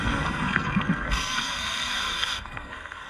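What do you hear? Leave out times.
Scuba diver breathing through a regulator underwater.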